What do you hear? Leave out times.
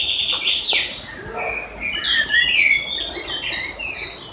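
Small songbirds chirping and trilling, many short quick notes overlapping.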